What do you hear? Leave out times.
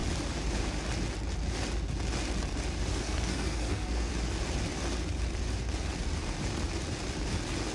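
Heavy rain pelting a car's roof and windshield, heard from inside the car, as a steady dense hiss over a low rumble from the car.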